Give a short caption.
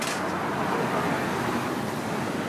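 Cars driving slowly past through a town junction, a steady hum of engines and tyres.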